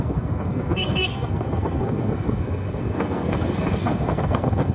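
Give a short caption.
Wind buffeting the microphone of a vehicle moving along a road, a steady loud rumble.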